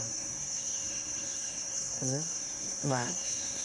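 Steady, high-pitched drone of an insect chorus from the surrounding trees, unbroken throughout, with a man's voice speaking two brief words near the end.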